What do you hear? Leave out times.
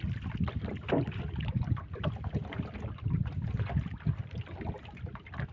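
Wind buffeting the microphone and water splashing around a small boat as a fishing net is worked over the side with a wooden pole.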